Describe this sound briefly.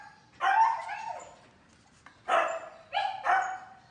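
Siberian huskies barking and yipping in short, pitched calls, a few soft ones early on.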